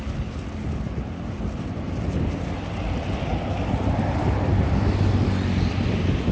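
Wind rushing over the microphone of a bicycle-mounted camera while riding at speed, a steady low rumble that swells somewhat in the middle.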